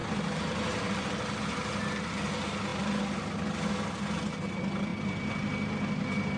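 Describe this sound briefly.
Electric banana-trunk slicer running steadily, its motor humming while the spinning blades chop a banana trunk into thin slices that spray out of the machine.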